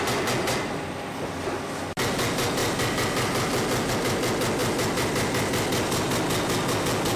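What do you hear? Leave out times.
Excavator-mounted hydraulic breaker hammering concrete, with the Hitachi Zaxis 490 excavator's engine running under it: rapid, evenly spaced blows.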